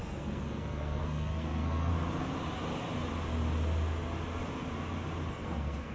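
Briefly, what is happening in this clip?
Street traffic.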